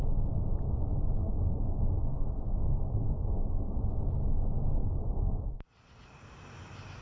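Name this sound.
rumble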